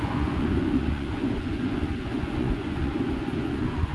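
A steady, low background rumble with no clear events.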